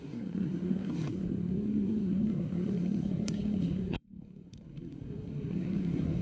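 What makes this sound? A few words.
motor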